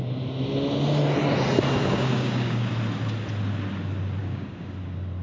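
Volkswagen MK8 Golf GTI's turbocharged four-cylinder exhaust as the car drives past and away, loudest about a half to one and a half seconds in, then dropping in pitch and fading.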